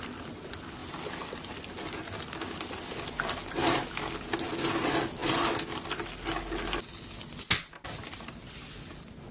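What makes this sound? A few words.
water spray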